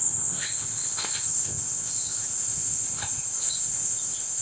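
Steady high-pitched trill of insects, likely crickets, in a continuous chorus, with a few faint brief rustles.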